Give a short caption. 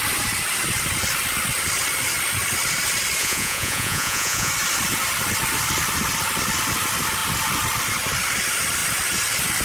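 A woodworking power tool running steadily with a continuous hiss and a faint steady whine.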